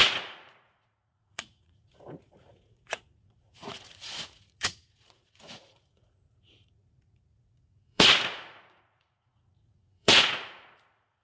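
.22 rifle firing three shots, one just after the start and two near the end about two seconds apart, each loud bang trailing off with echo. Fainter sharp clicks and soft handling noise come in between.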